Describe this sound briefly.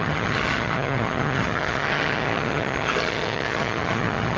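Ice hockey skate blades scraping and hissing on the ice in a few short bursts.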